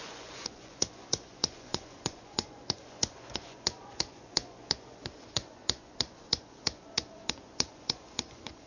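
Fingernail tapping on the gold metal waist button of navy corduroy trousers: a steady run of sharp clicks, about three a second, starting about half a second in.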